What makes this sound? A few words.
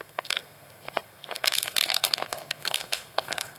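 plastic bag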